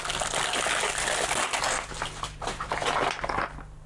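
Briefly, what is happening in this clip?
Clear plastic packaging crinkling and crackling as hands open it and pull the contents out.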